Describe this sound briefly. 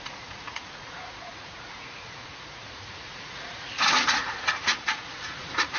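Light metal clicks of a screwdriver tightening a small screw on a scooter starter motor's brush-holder end plate.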